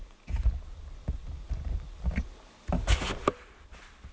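Hammock cordage being handled and pulled around a tree trunk by hand: rustling and scraping, with sharp clicks near the start and about three seconds in, over irregular low thuds of the camera being jostled.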